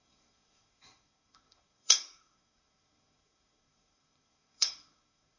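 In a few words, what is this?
spoon and dish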